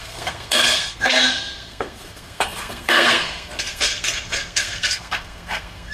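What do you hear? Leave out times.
Steel engine hoist (shop crane) being handled and set up: a string of sharp metal clanks and rattles from its steel frame, boom and hanging hook chain, several of them loud.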